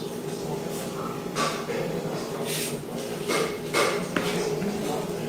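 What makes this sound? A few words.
rustling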